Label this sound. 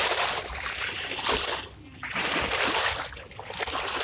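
lake waves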